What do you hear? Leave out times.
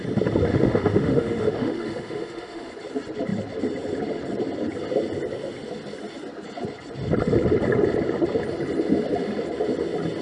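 Scuba regulator exhaust bubbles heard underwater.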